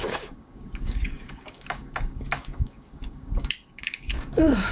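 Boiled crawfish being cracked and peeled by hand close to the microphone: an irregular run of wet crackles, snaps and squishes as the shell is pulled apart. A brief vocal sound near the end.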